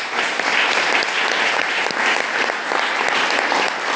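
Audience applauding, many hands clapping together, swelling in the first half second and then holding steady.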